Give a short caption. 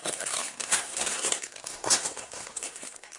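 Plastic bags of building-brick parts crinkling and rustling as they are handled and laid out on a table.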